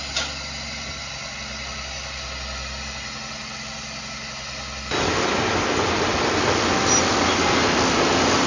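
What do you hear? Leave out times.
Diesel engine of heavy earthmoving machinery running with a steady low hum.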